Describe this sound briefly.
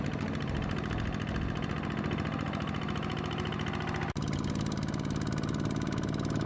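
Kubota ZT155 walking tractor's single-cylinder diesel engine running steadily under load.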